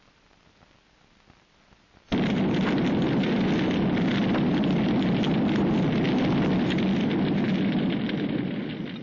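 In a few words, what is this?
noise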